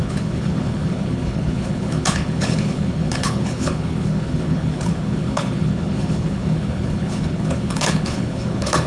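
Scissors snipping through a cardboard tube: about eight separate sharp cuts, spread unevenly, over a steady low background hum.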